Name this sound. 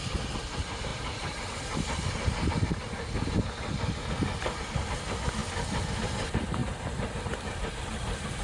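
steam train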